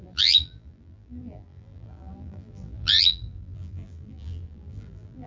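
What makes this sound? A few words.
canary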